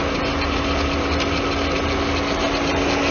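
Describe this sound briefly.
12-volt car fan motor used as a blower on a miniature steam locomotive's smokestack, running with a steady hum, drawing draft through the fire tubes while the fire is being raised.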